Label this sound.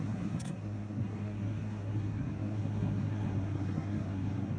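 ship machinery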